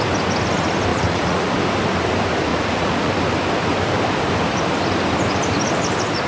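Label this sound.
river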